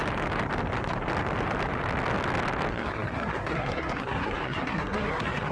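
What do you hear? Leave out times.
Steady wind rumbling on the microphone: a constant, even roar with no separate bangs standing out.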